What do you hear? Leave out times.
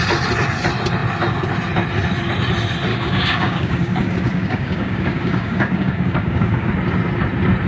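Distant steam-hauled passenger train running past: a steady low rumble with faint clicks of wheels over rail joints.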